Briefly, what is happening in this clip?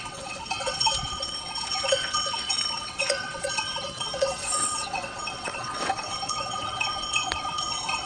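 Bells on a flock of sheep and goats ringing and clanking irregularly as the animals walk, several bells at once, faint and steady.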